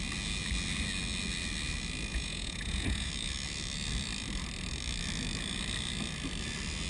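Boat engine running steadily while trolling, with wash of water and wind. A single short knock a little before three seconds in.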